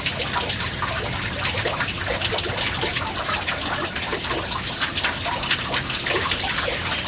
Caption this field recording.
Eremitage, Drachenhoehle - little fountain